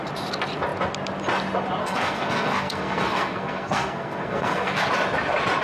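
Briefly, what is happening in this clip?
Wheels of the Humsafar Express passenger train clattering over rail joints, heard from on board. Irregular sharp clicks sit over steady running noise and a low steady hum.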